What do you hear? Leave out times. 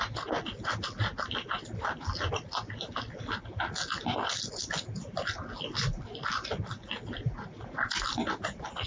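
Close-miked chewing of hand-fed mouthfuls of chicken biryani: a steady run of irregular wet mouth smacks, clicks and soft crunches.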